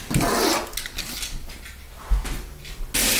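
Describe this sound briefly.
Rustling and light knocks as a person reaches in and picks up diecast toy cars at a race track's finish gate.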